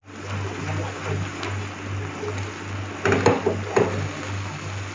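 Wooden spatula stirring and scraping a thick ground tomato-onion-cashew masala paste cooking in butter in a nonstick pan, with a low sizzle under it. A few louder scrapes of the spatula against the pan come about three and four seconds in.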